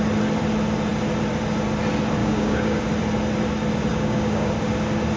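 Steady mechanical hum of building machinery: a constant low tone over an even hiss, unchanging throughout.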